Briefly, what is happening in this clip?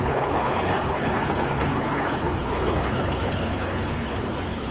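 John Deere tractor engine running steadily under load as it pulls a John Deere F441M round baler through a hay windrow, with the baler's pickup and rotor working in the noise.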